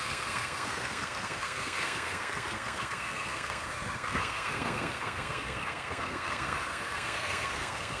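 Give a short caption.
Motorcycle engines running with steady road noise while the bikes ride along together.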